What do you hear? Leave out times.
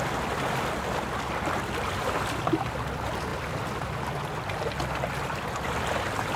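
Water rushing and splashing without a break, the bow wave of a passing cargo ship breaking along its hull, over a faint steady low hum.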